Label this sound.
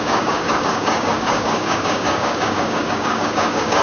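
scrub brush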